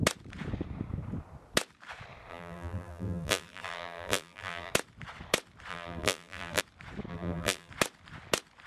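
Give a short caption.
Ruger LC Carbine in 5.7×28 firing about a dozen single shots.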